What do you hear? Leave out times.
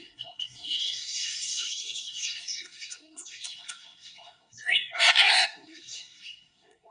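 Indian ringneck parakeet making high, warbling calls.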